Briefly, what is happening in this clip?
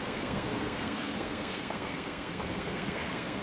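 Steady rush of wind and water as a 63-foot sailing yacht drives hard through rough seas, its bow cutting through the waves and throwing spray.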